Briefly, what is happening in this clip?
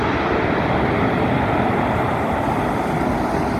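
Lufthansa Boeing 747-8's four GEnx-2B turbofans roaring as the jet flies away on final approach after passing low overhead, the sound fading and losing its high, hissing edge as it recedes.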